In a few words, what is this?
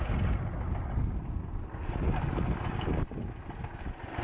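tractor engine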